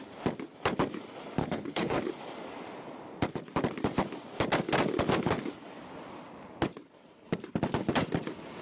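Rifle fire on a range: many sharp shots in quick clusters and strings, some overlapping, with a short lull about two-thirds of the way through before firing picks up again.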